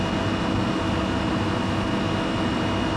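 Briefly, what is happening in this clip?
Steady mechanical hum of lab machinery and air handling, with a few faint steady tones running through it and no change in level.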